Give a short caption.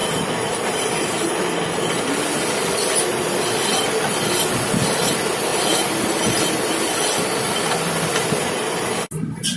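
Metal lathe running, with a steady, rough noise of steel being worked on the turning hydraulic cylinder piston.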